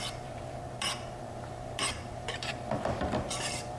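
A utensil scraping and clinking against a stainless steel sauté pan as tomatoes and peppers are stirred: single strokes about once a second, then a quicker run of scrapes in the second half.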